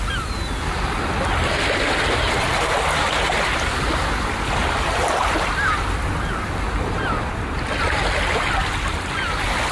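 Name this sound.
ocean waves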